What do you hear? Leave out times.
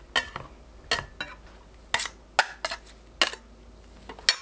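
Stainless steel bench scraper chopping through crumbly scone dough and clinking against a glass mixing bowl.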